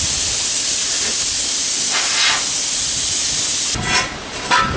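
Loud steady hiss that cuts off abruptly about four seconds in, followed by a couple of light knocks.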